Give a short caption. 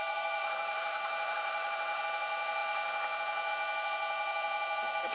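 Vintage metal lathe running under power, a steady whine from its motor and gearing.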